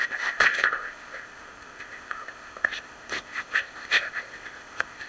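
Camera handling noise: a sharp knock at the start, then scattered lighter knocks and clicks as the camera is moved.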